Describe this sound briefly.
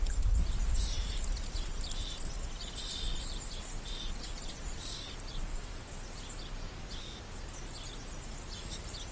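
Outdoor birdsong.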